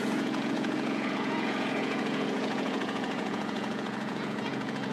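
Light helicopter running: a steady engine drone with a rapid, even rotor chop.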